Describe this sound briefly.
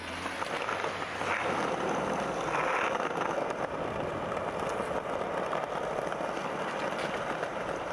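Skateboard wheels rolling over brick paving, a steady rolling noise.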